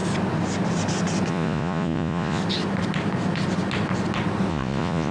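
Chalk scraping and tapping on a chalkboard as lines and letters are drawn. The short strokes and taps bunch up in the second half, with the sharpest tap about five seconds in, over a steady low background hum.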